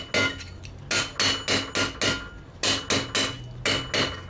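Hammer striking a broad, rounded steel chisel held against a steel hinge barrel on the anvil, a quick run of sharp metallic blows about three to four a second with a short pause midway. The chisel is tamping down and crisping the edge of the hinge barrel.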